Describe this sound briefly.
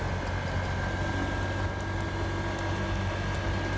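Steady running noise of a moving road vehicle, heard from on board: engine drone and road rumble with a thin, steady high whine over it.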